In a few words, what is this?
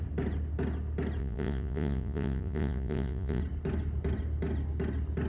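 knocking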